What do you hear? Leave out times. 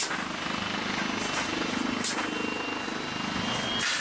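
Helicopter hovering low and setting down: steady rotor and turbine noise.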